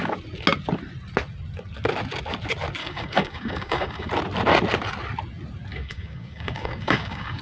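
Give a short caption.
A knife cutting through a raw cabbage head on a wooden cutting board.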